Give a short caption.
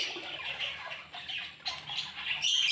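A group of ducklings peeping, many short high-pitched calls overlapping, while they are hand-fed bread.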